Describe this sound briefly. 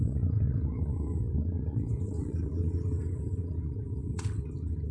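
Steady low rumble of wind on the microphone by the sea.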